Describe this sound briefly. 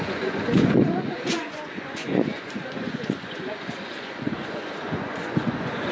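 Open-air ambience of voices and scattered sharp clicks.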